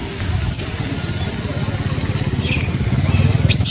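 Young macaque giving short, high-pitched squeals: one just under a second in, another near three seconds, and a longer string near the end. Under them a steady low engine rumble grows louder.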